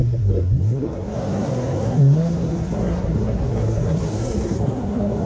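Jet ski engine running under way, its pitch rising and falling as the throttle changes, over the rush of the hull and spray on the water. A louder hiss of spray comes about three and a half seconds in.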